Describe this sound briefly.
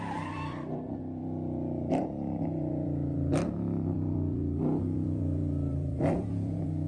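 Muscle-car V8 engines revving hard during burnouts and donuts, the tyres screeching.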